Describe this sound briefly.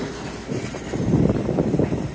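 Freight train of empty centerbeam flatcars rolling past on the rails.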